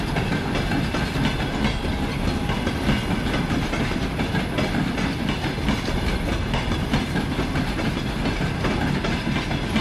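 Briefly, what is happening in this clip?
Passenger coaches of a departing train rolling past, their wheels clicking over rail joints in a steady run of clicks over a low rumble.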